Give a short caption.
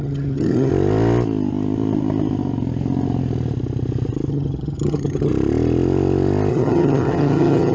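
Big-bore Kawasaki KLX110 pit bike's single-cylinder four-stroke engine, heard from on board while being ridden. Its pitch climbs and falls several times as the rider works the throttle through the gears, with short dips when the throttle closes.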